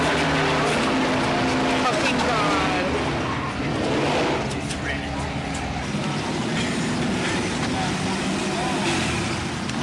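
Loud race-car engine noise on a drag strip, mixed with people's voices.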